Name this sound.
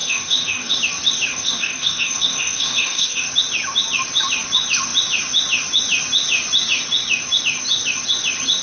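insects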